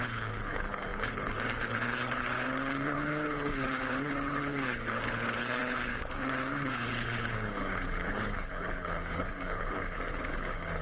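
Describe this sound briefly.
Yamaha YZ250F dirt bike's single-cylinder engine run hard on an onboard camera, its pitch climbing and falling repeatedly as the throttle is opened and backed off through the gears. Steady wind rush on the microphone runs under it.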